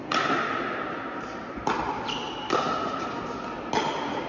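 Pickleball rally: paddles striking the plastic ball, about five sharp pops a second or so apart, each with a brief ringing tone and echo in the large hall.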